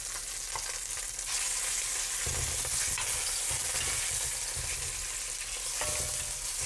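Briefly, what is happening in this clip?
Lamb shanks searing in hot olive oil in an enamelled cast-iron casserole dish, sizzling steadily, with scattered knocks and clicks as the meat is moved about in the pot.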